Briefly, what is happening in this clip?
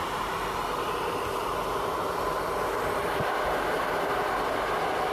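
Steady engine and airflow noise of a jet airliner in flight, heard in the cabin beside the door.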